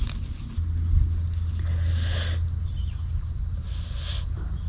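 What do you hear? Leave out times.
Outdoor ambience dominated by a steady high-pitched insect drone, over a low rumble. A few brief crunches come through as raw vegetables are bitten, along with occasional faint chirps.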